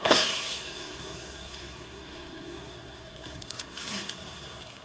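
Flow wrap packaging machine running with a steady low mechanical hum, and a sharp clack just after the start as its adjustment handle is worked.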